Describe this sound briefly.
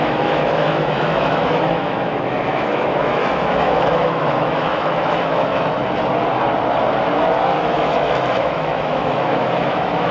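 A field of 358 dirt modified race cars running laps, their small-block V8 engines blending into one loud, steady engine noise with no breaks.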